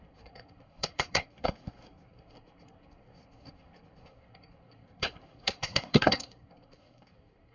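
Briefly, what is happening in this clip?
Hammer and chisel striking the old ball bearing on a Chrysler 8 3/4 drive axle shaft to break it apart: irregular sharp metallic clinks and taps, some in quick clusters of several strikes.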